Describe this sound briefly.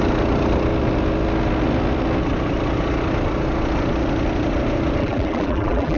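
Stock Predator 212 single-cylinder engine on a Coleman B200R mini bike running steadily while riding, with wind rumbling across the microphone.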